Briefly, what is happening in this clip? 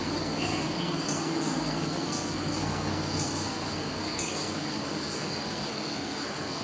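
Evening insect chorus.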